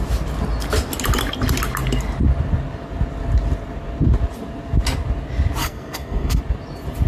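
Scattered light clicks and taps from a paintbrush being handled and wiped on a cloth at a wooden worktable, with a quick cluster about a second in and single taps after.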